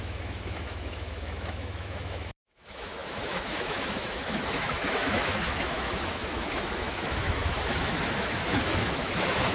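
Rushing river water over small rapids, with wind buffeting the microphone. The sound cuts out briefly about two seconds in, then comes back as a louder, fuller rush of water.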